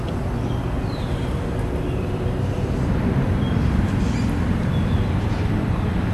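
Outdoor background noise: a steady low rumble with a few faint bird chirps. It starts abruptly just after the start and cuts off suddenly at the end.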